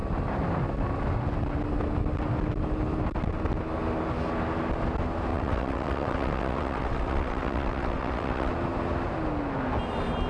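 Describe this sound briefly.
Motorcycle being ridden, with heavy wind noise on the microphone and the engine note rising and falling with throttle and gear changes. Short horn beeps sound several times.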